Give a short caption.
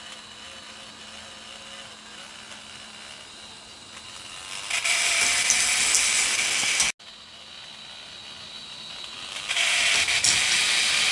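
K'nex ball machine running: its motor-driven lifts whir steadily with a ratcheting, gear-like clicking.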